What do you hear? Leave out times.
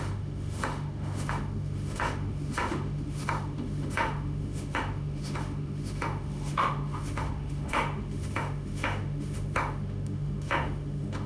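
Kitchen knife chopping vegetables on a wooden cutting board.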